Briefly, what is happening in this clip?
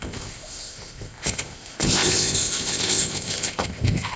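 A door being unlatched and opened by hand.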